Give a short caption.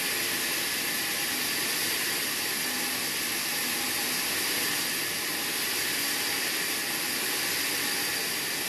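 Horizontal band sawmill cutting through a padauk log.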